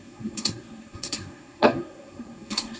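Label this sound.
computer mouse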